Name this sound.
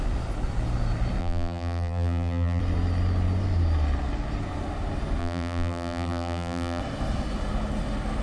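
helicopter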